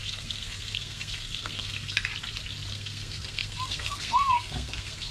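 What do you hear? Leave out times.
Spanish mackerel pieces frying in oil in a cast-iron skillet, a steady crackling sizzle, with a metal utensil working in the pan as the pieces are lifted out.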